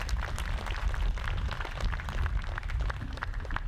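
Wind rumbling on the microphone, with scattered sharp clicks throughout.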